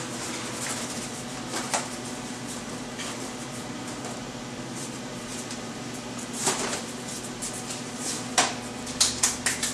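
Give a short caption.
Scattered knocks and clatter as metal glaze-storage bins and a bag of powder are handled.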